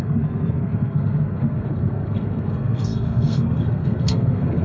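Steady low background rumble, with a short hiss about three seconds in and a sharp click a little after four seconds.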